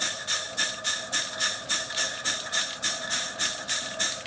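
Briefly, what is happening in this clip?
Miniature butane-fired Maxitrak Case live-steam traction engine working hard on the belt against a Baker fan.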